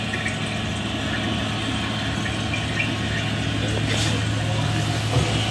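Bosch dishwasher running its wash: a steady low hum from the circulation pump with water spraying inside, heard through the closed door.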